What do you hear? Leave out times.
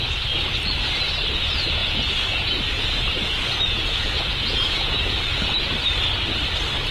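Marsh water splashing and sloshing as a hunter wades through it and a retriever swims back with a duck, with small birds chirping over a steady wash of noise.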